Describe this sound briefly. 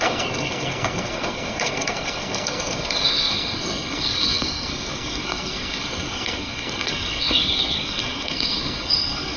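Small birds chirping on and off in the background over a faint steady hiss, with a few sharp light taps scattered through.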